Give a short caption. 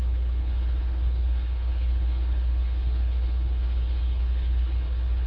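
A steady low hum with a stack of steady overtones above it, unchanging in level.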